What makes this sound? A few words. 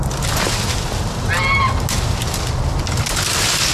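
chicken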